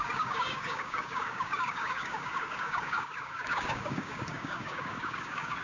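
A shed full of broiler chickens calling at once: a dense, steady chorus of cheeps and soft clucks from many birds.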